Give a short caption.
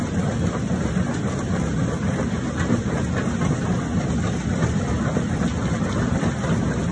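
Jaw rock crusher running under load, a steady heavy mechanical rumble with a few faint cracks as large stone slabs are broken between its jaws.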